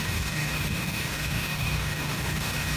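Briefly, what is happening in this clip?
Automatic hot-air roofing welder running as it heat-welds a TPO membrane seam: a steady blower hiss with two constant high-pitched whines over a low hum.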